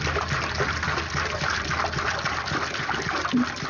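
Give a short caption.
Water pouring and splattering with a crackling, trickling sound over a steady low hum.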